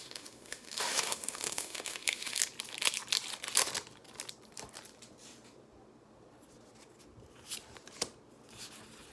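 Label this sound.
booster pack wrapper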